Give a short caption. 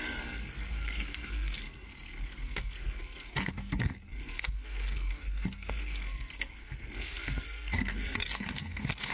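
Dirt bike engine revving up and down as the bike is ridden over a rough trail, with frequent knocks and rattles from the bike and a steady low wind rumble on the microphone.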